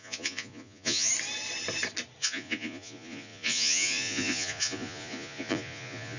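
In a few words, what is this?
electric screwdriver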